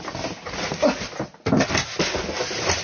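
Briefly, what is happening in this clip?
Cardboard boxes scraping and rubbing against each other as a boxed folding table is pulled out of a shipping carton.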